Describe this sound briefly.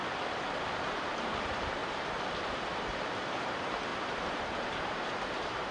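Steady rain falling, an even hiss that holds unchanged.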